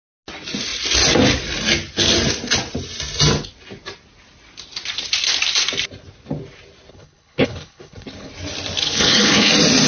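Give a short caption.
Masking tape being peeled off the edges of a watercolour painting in several ripping pulls.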